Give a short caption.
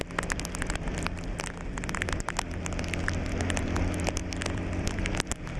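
A vehicle's engine running low while driving, its pitch shifting a few times, under a dense crackle of raindrops striking the vehicle and the hiss of tyres on a wet road.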